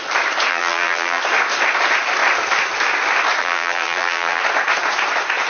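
Audience applauding: a dense, steady clapping of many hands.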